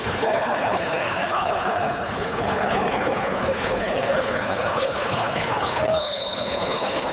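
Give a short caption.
Basketball being dribbled and bounced on a hardwood gym court, with short high squeaks of sneakers and players' voices calling out, all echoing in a large hall.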